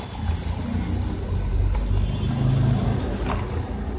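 A low rumble that swells about one and a half to two and a half seconds in and then fades, with a few light clicks of cardboard firecracker boxes being handled.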